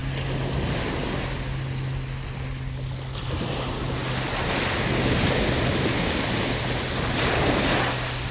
Scheveningen Beach (after dark) - Nocturnal beach
The waves breaking, probably one of the most recorded sounds. But I never actually made a proper recording of it. I accidentally drove past the beach when I realized there were no people and there was no wind. A good opportunity to make a recording. Recorded around 21:30hrs on March 5th, 2014.
Recorded with a Zoom H2 with additional Sound Professionals SP-TFB-2 binaural microphones.